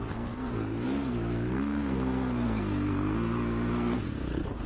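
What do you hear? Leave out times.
Dirt bike engine heard from on the bike, revving up and down over and over as the rider works the throttle and gears.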